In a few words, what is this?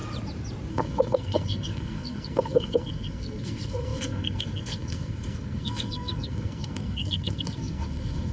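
chicken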